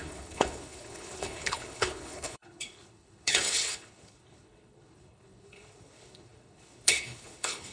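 A wooden spatula knocks and scrapes against a metal pot of thick curry while stirring, with a low rumble underneath. After a sudden cut the sound drops to quiet, broken by a few sharp clinks of dishes.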